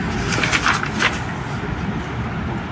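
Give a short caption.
Pages of a thin-paper notebook being turned and pressed flat by hand: short paper rustles and taps scattered throughout.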